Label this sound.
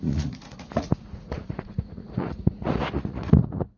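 plastic bag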